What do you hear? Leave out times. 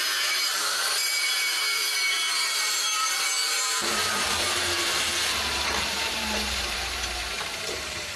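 Light clicks and knocks of a steel plate being set in a bench vise.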